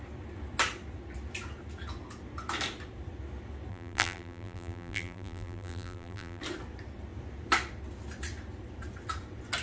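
Eggs being cracked one after another into a food processor bowl: sharp taps and clicks of shell every few seconds, four of them loudest, over a low steady hum.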